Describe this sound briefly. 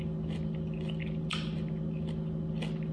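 A person biting and chewing fried takeout food close to the microphone, irregular crunches and mouth sounds with a couple of sharper clicks. A steady low hum runs underneath.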